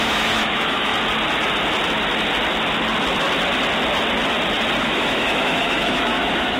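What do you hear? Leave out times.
Metro train running past the platform at close range.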